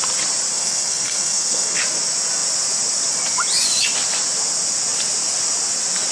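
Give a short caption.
Steady high-pitched insect chorus droning throughout.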